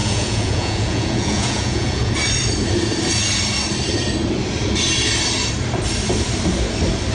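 Freight train cars rolling past close by: a steady rumble of wheels on rail, with a high wheel squeal coming and going three or four times.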